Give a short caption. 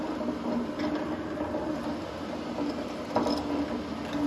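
Felder FD250 mortiser running steadily while its cutter is plunged and slid along the workpiece to cut a mortise, with a handful of sharp knocks from the levers and cutter along the way.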